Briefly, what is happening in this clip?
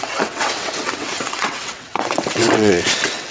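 A cardboard box being pulled open and its plastic-wrapped contents handled: a run of crinkling, crackling and scraping with occasional sharp tears.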